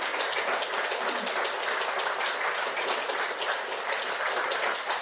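Audience applauding: many hands clapping steadily, at a fairly even level throughout.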